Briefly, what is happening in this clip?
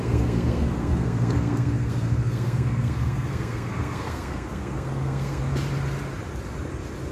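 Steady low engine hum with road traffic noise.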